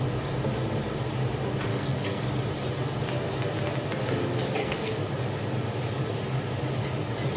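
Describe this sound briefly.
Food simmering in a covered pan: a steady hiss with a few faint pops, over a low hum.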